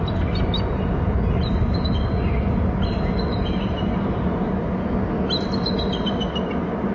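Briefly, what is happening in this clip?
Two nesting eagles calling back and forth.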